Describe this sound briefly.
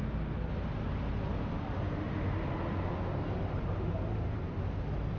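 Steady low rumble of vehicles running, with shifting low engine tones.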